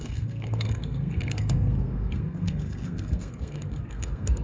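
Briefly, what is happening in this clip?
Cats eating dry kibble close up: quick, irregular crunches as they chew the pellets, over a low background rumble.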